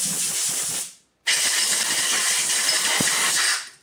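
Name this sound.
air blow gun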